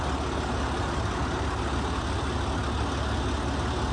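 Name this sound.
crane engine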